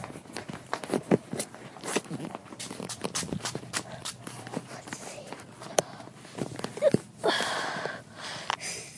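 Scattered clicks and knocks from footsteps and handling of objects, with a short rustling noise about seven and a half seconds in.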